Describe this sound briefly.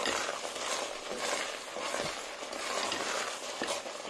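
A wooden spoon stirring thick quince paste in a pot on the heat, with irregular scrapes against the pot and the paste sizzling. The paste has cooked down to a thick stage and is stirred so it does not stick to the pot.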